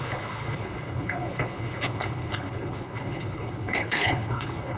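Water simmering in a non-stick frying pan with chopped garlic and carrot, giving faint irregular ticks over a steady low hum. A brief clatter of a utensil comes about four seconds in.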